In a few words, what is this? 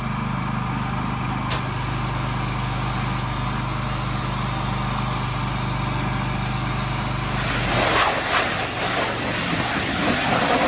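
pressure washer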